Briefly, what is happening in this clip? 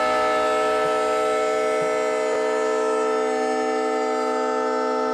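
Leslie S3L three-chime locomotive air horn sounding one long, steady chord, fed from an 11-gallon air tank.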